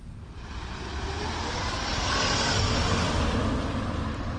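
A vehicle passing by: a rushing sound that swells from about half a second in, is loudest past the middle, and fades near the end, over a steady low rumble.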